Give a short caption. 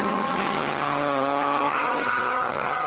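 Aston Martin DBR9 GT1's naturally aspirated 6.0-litre V12 racing engine going past at speed, its pitch repeatedly climbing and dropping as it accelerates and shifts gear.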